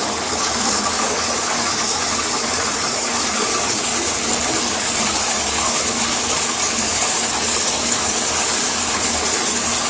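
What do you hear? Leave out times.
Bathtub tap running steadily, water gushing from the spout into the tub.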